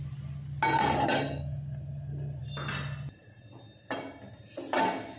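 Metal cookware clinking: a steel spoon and a steel plate lid knocking against an aluminium kadai. There are two sharp clinks about a second in, and a few more around three, four and five seconds, over a low steady hum that stops about three seconds in.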